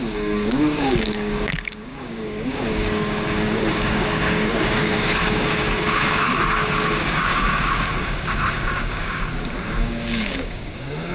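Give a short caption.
Stand-up racing jet ski's engine running at speed, its pitch rising and falling as the throttle is worked through the turns, over rushing water spray and wind.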